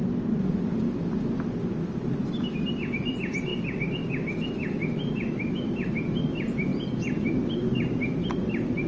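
A small songbird repeating a short two-note call about twice a second from about two and a half seconds in, with faint high chirps from other birds, over a steady low outdoor murmur.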